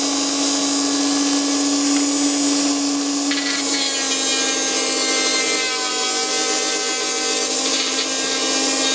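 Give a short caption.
Small brushed motor running flat out with a damaged winding: a steady whine over a hissing crackle of heavy brush arcing, with sparks at both the winding end and the commutator end.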